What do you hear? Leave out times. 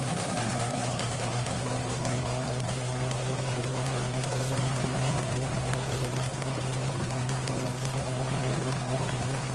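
Supercharged V8 of a nostalgia drag car, running through open zoomie headers.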